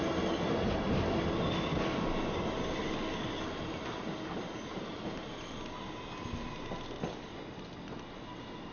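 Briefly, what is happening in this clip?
Kawasaki R211A subway train running past close by, its steel wheels squealing thinly on the rails over a steady rumble and clatter.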